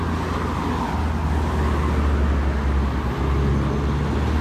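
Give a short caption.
Road traffic: a steady wash of car noise along a city street.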